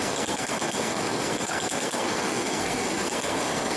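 Computer keyboard keystrokes in three short clusters, faint over a steady hiss.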